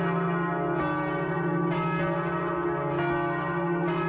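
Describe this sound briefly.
Church bells swinging in full peal, heard close up from just above them in the belfry.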